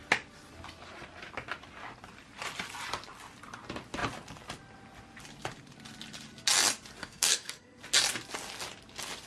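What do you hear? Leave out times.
Cardboard box and clear plastic sleeve of a tablet folio case being handled: scattered sharp clicks and taps of cardboard.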